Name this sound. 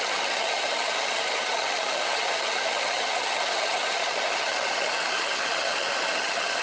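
hair dryer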